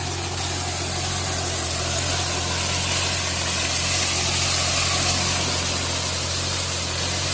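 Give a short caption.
Kubota B2420 compact tractor's diesel engine running steadily under load, driving a rotary mulcher that shreds dry sugarcane leaves with a steady hiss of chopped debris.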